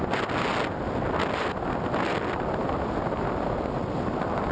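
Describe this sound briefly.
Steady engine drone of a small aircraft in flight, mixed with heavy wind rush on the onboard camera's microphone.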